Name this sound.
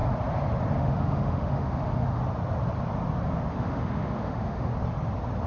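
engine drone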